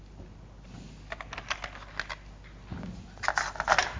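Chalk writing on a blackboard: a run of quick sharp taps about one and a half seconds in, then a denser burst of tapping and scratching near the end.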